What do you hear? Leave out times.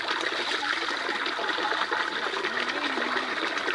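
Water running into a watering trough: a steady trickling and splashing.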